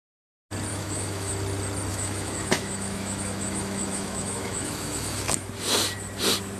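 Outdoor ambience that starts about half a second in: a steady low hum with a faint, rapidly repeating high chirp, a few sharp clicks, and two short whooshes close together near the end.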